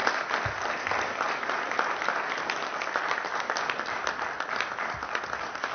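Audience applauding, many hands clapping at once, easing off slightly toward the end.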